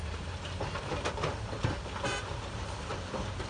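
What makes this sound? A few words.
diesel engine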